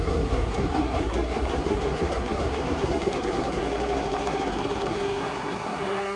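A motorcycle engine running loud and rough with a heavy low rumble. It dies away about five and a half seconds in, leaving a steady held tone.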